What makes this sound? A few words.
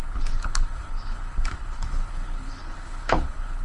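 computer keyboard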